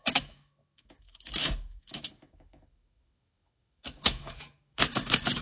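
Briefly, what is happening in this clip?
Typewriter typing.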